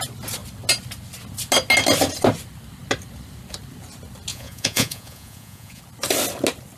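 Metal clicks and clinks as the rods and clamps of a dial indicator stand, with a camera mounted on it, are handled and adjusted. The loudest cluster of clacks comes about two seconds in, a single sharp click near five seconds, and a short scraping rustle near the end.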